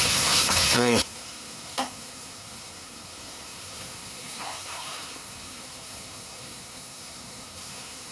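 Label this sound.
frying food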